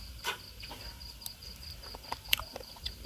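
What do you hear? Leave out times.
Crickets trilling steadily in the background, with a few scattered soft clicks and taps.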